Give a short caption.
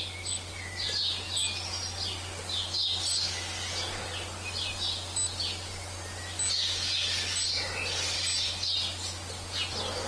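Birds chirping and calling in the background, short repeated high chirps, over a steady low electrical hum.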